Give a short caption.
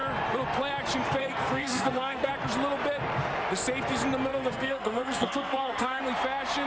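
Large stadium crowd cheering and shouting for a home-team touchdown, many voices at once, with frequent sharp bangs standing out in the din.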